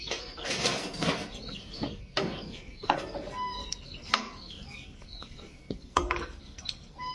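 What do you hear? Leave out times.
Domestic poultry calling over and over.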